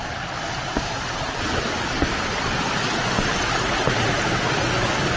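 Small forest stream trickling over rocks, with its sound swelling about one and a half seconds in and falling away just before the end. A few sharp footsteps on the stones.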